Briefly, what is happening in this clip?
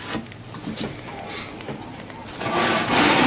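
Light knocks and taps of a wooden straightedge and pen being handled on a painted wooden baseboard.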